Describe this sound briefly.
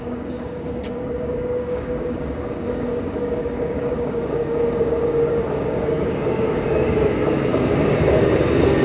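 Slovenske železnice Stadler FLIRT multiple unit running past the platform. Its rumble builds, and a motor whine falls steadily in pitch as the train slows.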